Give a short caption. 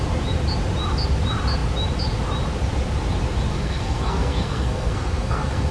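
Birds chirping in quick high series.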